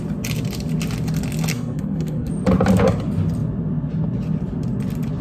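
Crinkling and rustling of plastic wrapping and flower stems being handled, with light clicks and taps, and one louder short sound about three seconds in.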